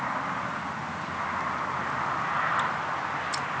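Steady, low outdoor background noise, an even hiss with no distinct events, and two or three faint clicks near the end.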